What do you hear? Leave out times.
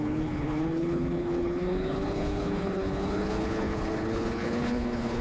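Motorcycle engine of a stunt sportbike held at steady high revs for long stretches while the rider balances it in a wheelie, the pitch drifting slowly up and down. A few quick rev blips come between the long holds.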